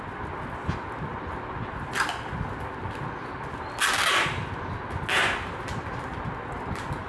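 Packing tape being pulled off the roll in a few short, harsh rips: a lighter one about two seconds in, then two loud ones about four and five and a half seconds in.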